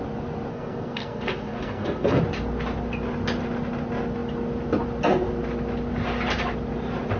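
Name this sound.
freezer door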